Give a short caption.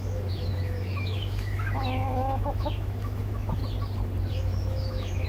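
Backyard chickens clucking.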